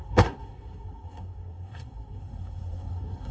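A Volkswagen Jetta MK6's trunk lid being shut: a single loud slam about half a second in. A steady low rumble runs underneath.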